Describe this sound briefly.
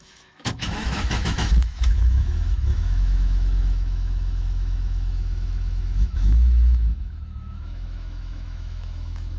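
Audi urquattro's turbocharged five-cylinder engine being started through its new Milltek exhaust.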